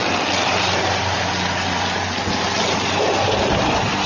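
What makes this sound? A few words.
foam gun spray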